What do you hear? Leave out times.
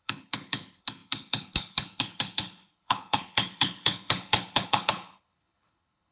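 A small metal-headed hammer strikes a bench chisel held upright, chopping the waste out of half-blind dovetail sockets.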